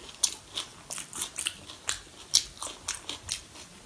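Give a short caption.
Close-up eating sounds: chewing and wet mouth clicks as pieces of bhatura (deep-fried bread) dipped in chole are eaten, with fingers tearing the bread and squishing it in the gravy.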